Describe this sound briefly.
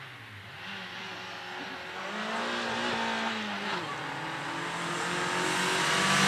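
Renault Clio rally car's four-cylinder engine revving hard through the gears, its pitch climbing steadily and dropping back at each gear change. It comes closer and louder in three separate passages, each broken off abruptly.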